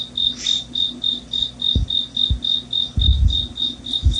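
A cricket chirping over and over at one high pitch, about four even chirps a second, like an alarm clock beeping. A few dull low thumps are heard under it, around two and three seconds in.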